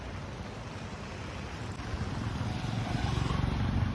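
Heavy, wind-driven rain pouring down, heard from under an umbrella: a steady hiss that grows louder about two seconds in.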